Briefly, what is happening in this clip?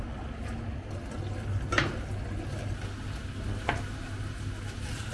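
Soup being cooked in a pot: stirring, with scattered sharp knocks and clinks of a utensil against the pot over a steady low hum.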